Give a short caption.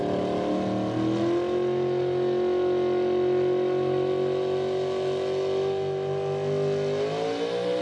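Open gas 4x4 pulling truck's engine at full throttle under sled load.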